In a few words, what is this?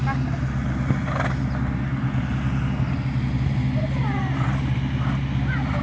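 vehicle engine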